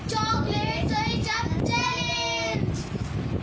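A girl singing a short phrase, ending on one long held note about one and a half seconds in.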